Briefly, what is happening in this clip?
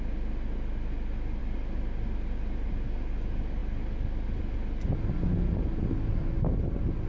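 A vehicle's engine running steadily, heard from inside the cabin as a low rumble.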